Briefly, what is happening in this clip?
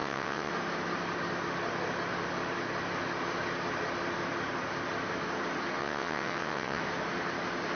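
Mobile crane's engine running steadily at a constant speed, a continuous hum with a few unchanging tones, over general street noise.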